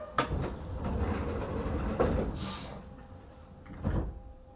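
Sliding doors of a Kobe Municipal Subway 1000 series train closing: a sudden rush of noise about half a second in, a thud a couple of seconds in, and a short low knock about four seconds in.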